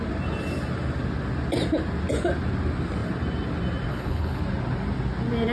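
A person coughing twice in quick succession, about one and a half seconds in, over a steady low background hum.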